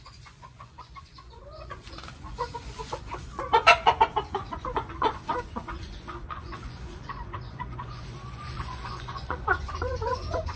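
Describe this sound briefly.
Chickens clucking.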